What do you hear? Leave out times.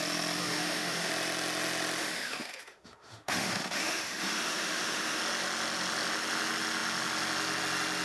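A cordless drill whirs, its pitch rising and falling with the trigger as it bores a starting hole through the plywood.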